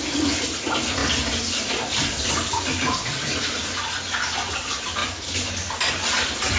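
Kitchen tap running water steadily; it stops near the end.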